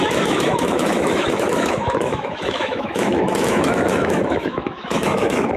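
Fireworks display: a dense barrage of aerial shells giving rapid crackling and popping that thins out and drops in level about four and a half seconds in.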